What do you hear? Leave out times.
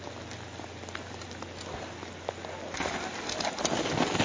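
A downhill mountain bike comes past close by, its knobby tyres crunching and skidding on dirt and rock and the bike rattling.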